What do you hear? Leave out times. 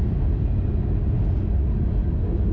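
Freight car rolling at speed, heard from a rider on board: a loud, steady rumble and rattle of wheels on rail, with an occasional sharp click.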